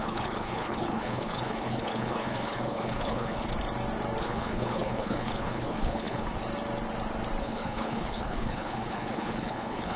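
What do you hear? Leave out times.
Piston aircraft engines of a bomber formation droning steadily, with a tone that swells up and down in pitch again and again and louder surges now and then.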